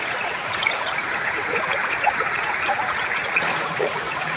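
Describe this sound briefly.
A small waterfall and a shallow rocky stream: water pours into a pool and runs over stones in a steady rush, with many small splashes and gurgles scattered through it.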